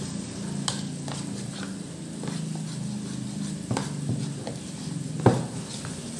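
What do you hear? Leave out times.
Thick cake batter being stirred by hand in a plastic bowl, a soft wet mixing sound with scattered clicks of the utensil against the bowl.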